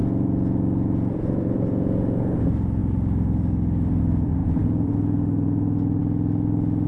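Kawasaki Vulcan cruiser motorcycle engine running at a steady cruising speed, its pitch holding level throughout.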